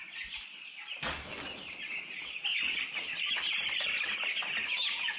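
A brooder full of Cobb 500 broiler chicks peeping, a dense chorus of short high chirps that grows louder about one and a half seconds in. A sharp knock sounds near the start and again just before the chirping swells.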